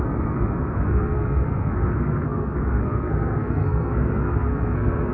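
Ship's engines running with a steady low rumble and a faint hum while it manoeuvres off the quay, heard from on deck.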